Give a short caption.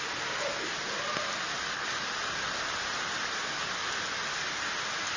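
Water gushing loudly close by, a strong stream falling from a roof spout.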